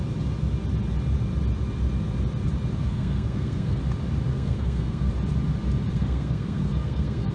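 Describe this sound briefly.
Cabin noise inside an Embraer E-Jet airliner on its descent to land: a steady low rumble of engines and airflow, with a faint steady whine above it.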